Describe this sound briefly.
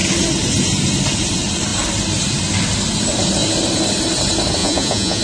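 Steady low rumble and hiss of two steam locomotives standing in steam, an Ivatt tank engine and a Black Five.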